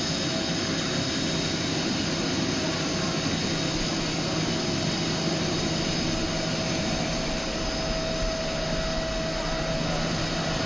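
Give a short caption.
Dassault Falcon 900 trijet's turbofan engines running as it taxis.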